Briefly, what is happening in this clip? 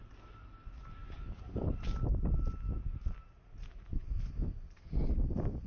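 Wind buffeting the microphone in gusts, with footsteps in snow.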